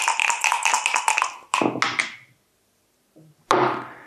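Dice rattling inside a dice cup being shaken, about eight clicks a second, followed by the dice tumbling out onto a backgammon board with a few clattering clicks. A single sharp knock comes near the end.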